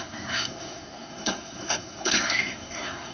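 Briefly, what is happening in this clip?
Light taps and clinks of small hard objects being handled on a wooden box top.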